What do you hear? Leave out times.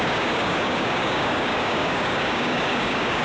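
Motor of a radio-controlled Tiger Moth model, recorded from a small camera mounted on the plane. It is a loud, overloaded wash of motor and rushing-air noise, with a faint motor pitch that slowly rises and falls.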